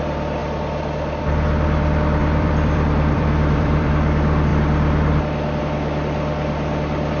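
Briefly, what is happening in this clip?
Scrubbing brush rubbing back and forth over the wet woven webbing of a charpai.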